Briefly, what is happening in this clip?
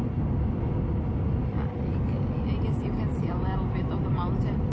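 Steady road and engine noise inside a moving car's cabin, with a few snatches of quiet conversation.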